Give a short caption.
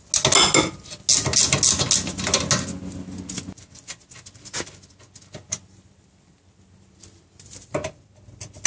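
Hand wrenches turning out the slide-pin bolts of a 2003 Honda Accord rear brake caliper: irregular bursts of clicking and metal-on-metal clinks.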